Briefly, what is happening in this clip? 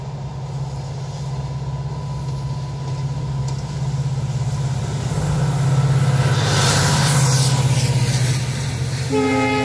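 WDP4B diesel locomotive with its EMD 16-cylinder two-stroke engine running past close by.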